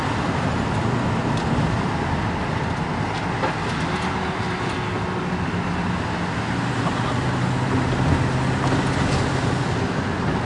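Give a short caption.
Steady engine drone and road noise inside a moving car's cabin.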